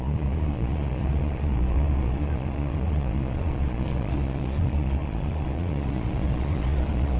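Steady low background rumble, with a faint constant hum above it and a few faint ticks.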